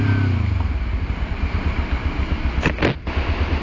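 Kawasaki sport motorcycle running at low speed on a wet road, a steady low pulsing, with a short hiss about three seconds in.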